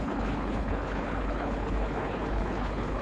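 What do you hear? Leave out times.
Loud, steady drone of running machinery in a passenger ship's engine room, with a low hum under a broad rushing noise.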